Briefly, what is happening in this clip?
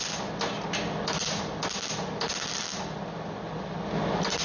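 MIG welder tack-welding a cut seam in sheet-steel body panel.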